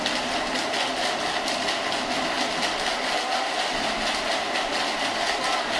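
Gumballs rattling inside empty plastic soda bottles as several players shake the bottles hard at once, making a dense, continuous clatter of many small clicks.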